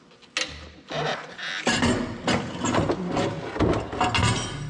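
Steel tractor linkage parts clinking and knocking as a lever is worked off its shaft by hand and lifted away: an irregular run of sharp metallic knocks and rattles, busiest in the middle.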